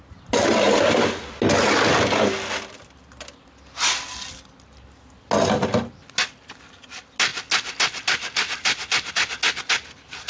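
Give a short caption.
Gravelly concrete mix poured from a metal scoop into a post hole with a gritty rattle.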